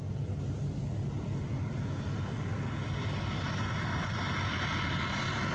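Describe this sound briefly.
Twin-engine jet airliners passing low overhead on final approach, one after another: a loud jet engine roar with a high whine whose pitch sweeps down as each plane goes over.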